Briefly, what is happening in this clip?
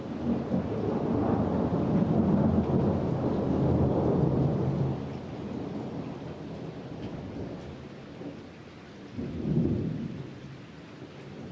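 Thunder rolling in deep, loud rumbles.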